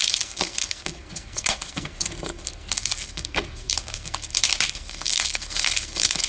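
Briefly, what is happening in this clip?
Dyed gym chalk blocks being broken and crushed by hand: a dense run of crisp crunches and crumbling crackles.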